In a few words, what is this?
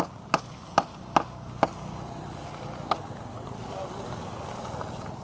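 footsteps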